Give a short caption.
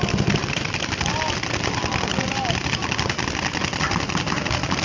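Many paintball markers firing at once across the field: a dense, unbroken crackle of shots, with voices mixed in.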